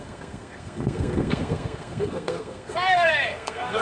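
A baseball pitch landing in the catcher's leather mitt with a single sharp pop about two and a half seconds in, followed half a second later by a short, high-pitched shouted call. Low spectator talk runs underneath before the pitch.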